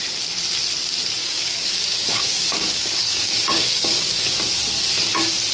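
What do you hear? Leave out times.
Sliced onions sizzling in hot sesame oil in a pan while being stirred with a spatula, a steady hiss of frying.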